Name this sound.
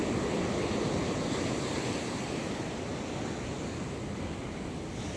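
ocean waves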